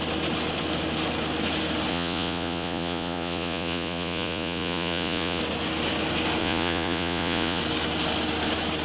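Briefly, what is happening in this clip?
Peanut threshing and winnowing machine running steadily: a constant engine drone with a two-note hum under a steady wash of noise from the working sieve.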